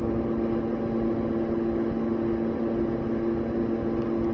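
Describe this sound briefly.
Personal watercraft engine running steadily at cruising speed.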